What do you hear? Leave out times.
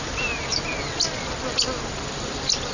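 Narrow-billed woodcreeper singing: repeated quick series of sharp whistled notes that fall in pitch.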